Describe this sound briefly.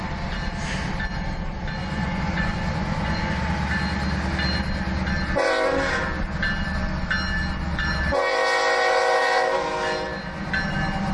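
Freight train led by Canadian Pacific diesel locomotives approaching, engines rumbling steadily, while the lead locomotive's multi-note air horn blows long, long, short, long: the grade-crossing signal.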